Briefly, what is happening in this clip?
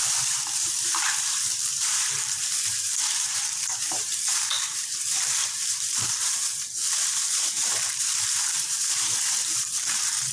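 Gloved hand kneading raw chicken pieces in a wet marinade in a metal bowl: irregular wet squelching and the crinkling of the thin plastic glove.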